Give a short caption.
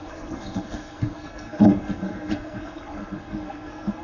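Scattered clicks and taps on a computer keyboard and mouse, a few sharper knocks among lighter ticks, over a faint steady hum.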